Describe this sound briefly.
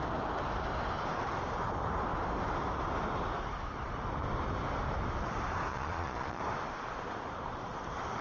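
Sea waves breaking on a shingle beach.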